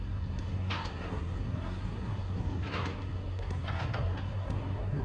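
Small single-cylinder engine of a Honda Click 110cc scooter running steadily while riding, with a low rumble of wind on the microphone and a couple of brief louder swishes about a half and two and a half seconds in.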